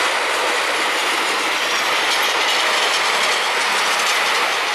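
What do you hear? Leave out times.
Passenger express coaches running past at speed, a steady rush of wheel and rail noise.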